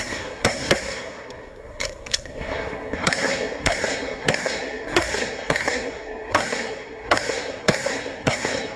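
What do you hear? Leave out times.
Glock 34 9mm pistol fired in quick strings of shots, several dozen in all, broken by short pauses between strings.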